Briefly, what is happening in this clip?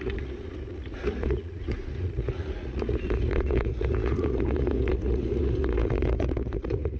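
Mountain bike riding down a dirt singletrack: constant wind rumble on the camera microphone and tyre noise on the dirt, with frequent rattles and clicks from the bike over bumps.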